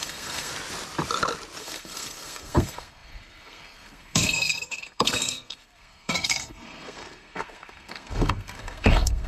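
Glass bottles and cans clinking and clattering as a gloved hand rummages through a recycling bin, with three or four sharp clinks around the middle. Before that there is rustling of rubbish, and near the end there are heavier low knocks.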